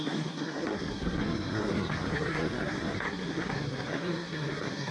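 Outdoor dek hockey play: scattered sharp clacks of sticks and ball on the plastic sport-court tiles over a steady noisy rumble that deepens about half a second in.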